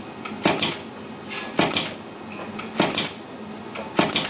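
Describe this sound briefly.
Pneumatic brush-head gluing machine clicking in a steady rhythm.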